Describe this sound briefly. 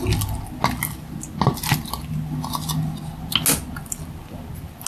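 Silver slime being stirred and folded with a silicone spatula in a plastic bowl, making sticky, squelching clicks.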